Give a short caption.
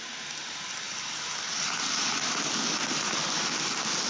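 N-gauge Keikyu 2100 series model train, twelve cars, running on TOMIX superelevated curved track: a steady rolling hiss of wheels on rail.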